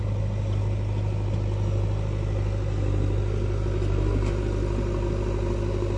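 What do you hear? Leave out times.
JCB 3DX backhoe loader's diesel engine running steadily as the machine works its front loader bucket.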